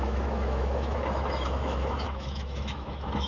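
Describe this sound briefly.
Heavy crawler bulldozer's diesel engine running under load, with a continuous metallic clatter of its tracks.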